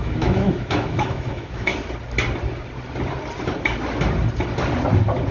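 Several puppies eating food off a concrete floor: irregular chewing and smacking clicks, a few each second.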